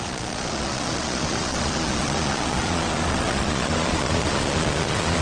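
The glacier-fed Kicking Horse River rushing through whitewater rapids at Natural Bridge, a steady wash of water noise that grows a little louder as it goes.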